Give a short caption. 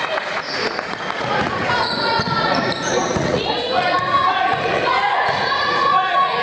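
A basketball game in a school gym: the ball bouncing on the hardwood floor amid players' and spectators' calls, echoing in the large hall.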